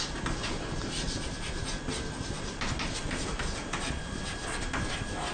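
Chalk writing on a blackboard: quiet scratching strokes with a few sharper taps as the letters are formed.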